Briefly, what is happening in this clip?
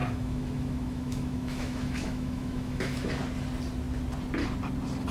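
A steady low electrical hum, with scattered soft clicks and brief rustles as a peregrine falcon shifts and works at its food on a perch.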